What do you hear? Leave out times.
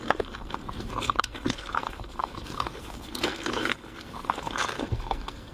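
Weimaraner puppies eating from metal bowls and mouthing a hand: irregular crunching, chewing and licking.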